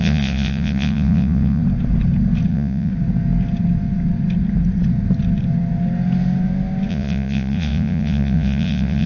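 A motor vehicle driving on the road: a steady engine and road drone whose pitch slowly rises and falls, dipping and then climbing again near the end.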